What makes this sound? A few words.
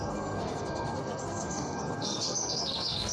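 songbird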